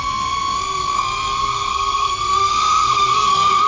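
Cinewhoop FPV drone's motors and ducted propellers whining steadily in flight, the pitch wavering a little and growing louder toward the end as it comes in close.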